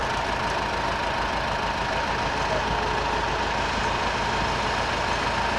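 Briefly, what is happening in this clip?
Engine of a truck-mounted aerial work platform running steadily. Its tone and level shift abruptly a few times.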